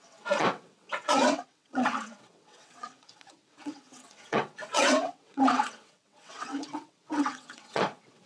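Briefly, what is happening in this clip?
Fork oil gurgling and squelching inside the front fork legs of a 1978 Triumph Bonneville T140V as the forks are pumped up and down by hand, a burst with each stroke. The pumping is working air out of the freshly filled damping oil. A few sharp clicks are heard among the strokes.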